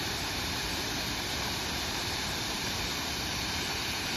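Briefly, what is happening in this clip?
Tahquamenon Upper Falls, a wide, heavy sheet of tannin-brown river water, pouring over its ledge into the pool below: a loud, steady, unbroken rush of falling water.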